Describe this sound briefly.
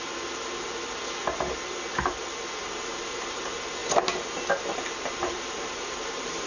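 Mixed vegetables steaming and simmering in about an inch of water in a skillet.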